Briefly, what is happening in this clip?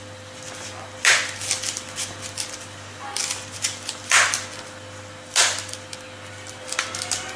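Plastic clips of a Google Nexus 10 tablet's back casing snapping into place as it is pressed shut along its edges: about six sharp clicks at irregular intervals, with small handling rustles between them.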